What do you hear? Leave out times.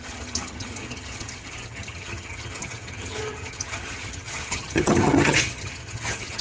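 Water trickling and splashing on a wet dog's coat and the concrete under it, a steady hiss with small drips and splashes.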